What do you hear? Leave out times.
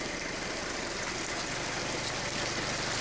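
Vehicle driving along a wet dirt road.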